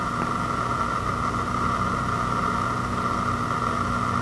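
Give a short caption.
Steady background hiss with a faint low hum running underneath; no distinct sounds stand out.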